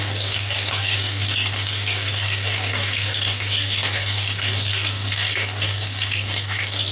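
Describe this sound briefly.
Fish fillets frying in hot oil in a pan: a steady crackling sizzle over a low, even hum.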